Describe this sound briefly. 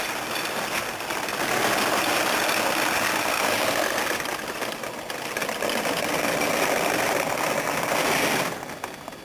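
A 1/6-scale radio-controlled Marder III tank running across concrete paving: the steady whir of its drive with the rattle of its tracks, swelling and easing as it changes speed.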